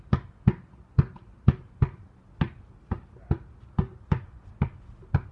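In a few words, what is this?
basketball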